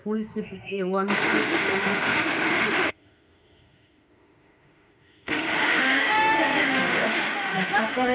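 Philips 750-watt mixer grinder's motor running at full noise as it grinds whole dried turmeric in the small steel jar. It runs for about two seconds, cuts off abruptly, and starts again a couple of seconds later.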